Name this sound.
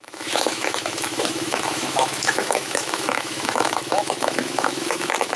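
clicks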